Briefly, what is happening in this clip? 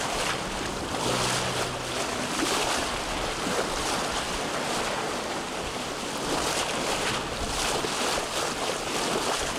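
Sea water rushing and splashing along the hull of a sailboat under way, with wind buffeting the microphone. The noise is steady and full.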